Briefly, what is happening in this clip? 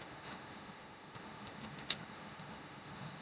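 A few small, sharp metal clicks from fishing forceps on a neck lanyard being handled, over near silence.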